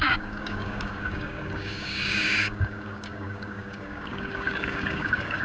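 Scuba diver breathing underwater through a Scubapro regulator: a hissing inhalation about one and a half seconds in, crackly exhaled bubbles a few seconds later, and the next inhalation starting at the very end. A sharp knock near the start is the loudest sound.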